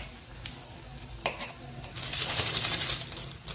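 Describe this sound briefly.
Steel spoon clinking and scraping against a pan in quick, irregular clicks as it breaks up and presses a block of Maggi instant noodles down into simmering water with vegetables.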